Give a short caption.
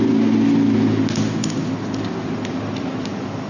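Light clicks and taps of a brake caliper bracket and a grease brush being handled while its slide pins are lubed.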